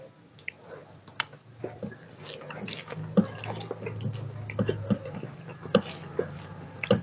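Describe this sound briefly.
Rice and cauliflower curry being kneaded and mixed by hand on a steel plate: irregular wet squishes and clicks of fingers against the metal, mixed with close-miked chewing.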